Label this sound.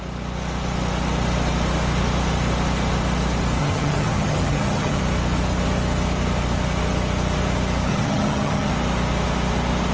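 engine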